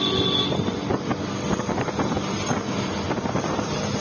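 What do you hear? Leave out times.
Wind buffeting the microphone and steady engine and road noise while riding a two-wheeler through city traffic.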